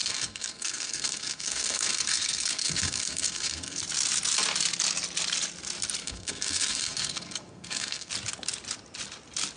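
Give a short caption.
Fast, dense tapping on Christmas decorations close to the microphone, a rapid run of sharp clicks and taps with a few brief pauses.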